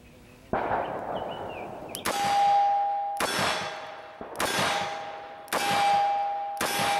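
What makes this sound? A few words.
gunshot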